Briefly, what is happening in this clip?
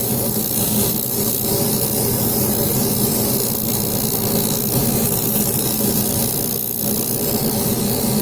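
High-frequency facial machine running: its glowing glass electrode wand is worked over gauze on the face, giving a steady electrical buzz with a hiss. This step comes after extractions and is meant to help close the pores.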